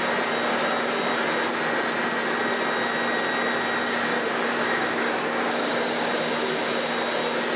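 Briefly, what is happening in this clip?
Vertical bandsaw running a half-inch carbide grit-edge blade through a block of graphite, mid-cut: a steady hiss over a steady hum, with a faint high whine.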